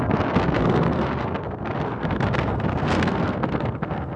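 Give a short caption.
Strong wind buffeting the microphone in loud gusts.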